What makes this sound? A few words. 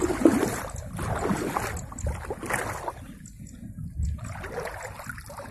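wading water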